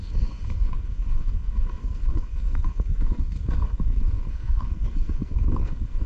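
Walking footsteps and small knocks of a hand-carried action camera, an uneven run of thuds, over a low wind rumble on the camera's microphone.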